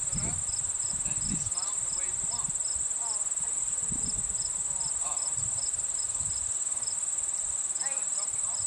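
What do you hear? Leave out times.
An outdoor insect chorus: a steady, high-pitched trill from many insects.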